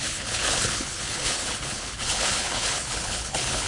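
Thin plastic carrier bag crinkling and rustling as it is handled and pulled open, with a few sharper crackles.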